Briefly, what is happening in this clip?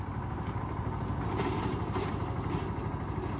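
16 hp mini tractor engine running under load as it drives a 4-foot, 24-blade rotavator through dry soil, the blades churning the ground in a dense, fast rattle.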